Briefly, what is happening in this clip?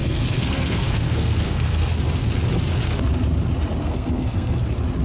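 Road noise inside a moving car.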